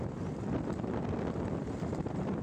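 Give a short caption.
Steady wind roar on the microphone of a moving motorcycle, with the motorcycle's engine and road noise underneath.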